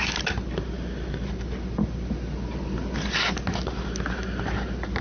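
Capri Sun foil pouch and its straw being handled over a glass: a few sharp clicks near the start, a short crinkle about three and a half seconds in, and another click near the end.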